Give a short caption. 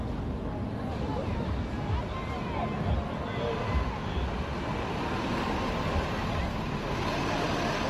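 Road traffic passing along a street.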